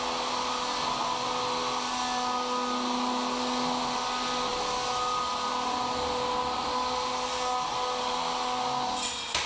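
Small combat robot's weapon motor spinning with a steady high whine, with one sharp metallic crack of a hit near the end.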